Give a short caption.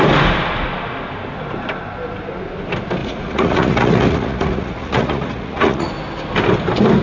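Irregular knocks and clanks of hand tools against the Lancaster's metal airframe.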